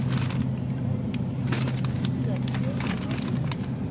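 Plastic bags of peeled garlic being handled, giving a few short sharp crinkles over a steady low hum.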